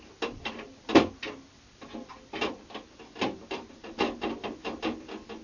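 Irregular plastic clicks and knocks from a Clarke MIG 145 Turbo welder's plastic casing as its panel is shut and handled. The loudest knock comes about a second in.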